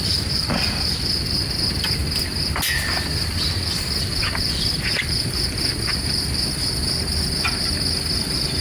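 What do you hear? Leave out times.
Steady high-pitched insect chorus, a fast pulsing trill that never lets up, with a few sharp clicks or knocks.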